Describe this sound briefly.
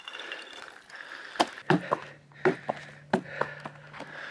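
Footsteps on river ice.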